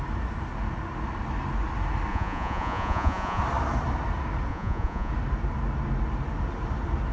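Car driving on a city road: a steady low rumble of engine and tyres, with a swell of road noise about three to four seconds in.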